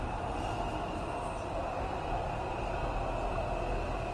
Soundscapes > Urban
A mono recording of a late-evening city protest in the Vake district of Tbilisi on 15_05_24. Features chanting crowds, calls of “Sakartvelo,” car horns, distant marching groups, and occasional children’s voices. A vivid and authentic urban protest atmosphere. If you’d like to support my work, you can get all my ambience recordings in one pack on a pay-what-you-want basis (starting from just $1). Your support helps me continue creating both free and commercial sound libraries! 🔹 What’s included?